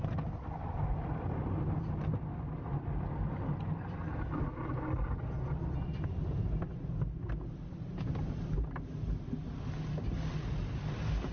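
Automatic car wash heard from inside the car: water spray and wash brushes beating on the windshield and body over a heavy low rumble. Near the end the spray hiss comes in rapid repeating surges.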